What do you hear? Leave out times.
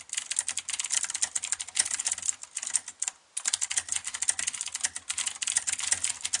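Fast, continuous typing on a CM Storm Quickfire Stealth mechanical keyboard with clicky Cherry MX Green switches and tall Signature Plastics SA-profile keycaps: a dense stream of key clicks broken by a few short pauses.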